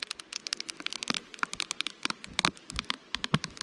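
Plastic acetate sheet being peeled off the top of a jataí stingless-bee honey super, crinkling and crackling in a rapid run of small clicks as it pulls free from the sticky propolis and honey.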